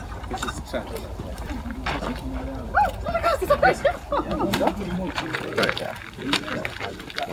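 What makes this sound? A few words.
voices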